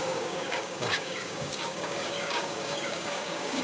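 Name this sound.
frying pan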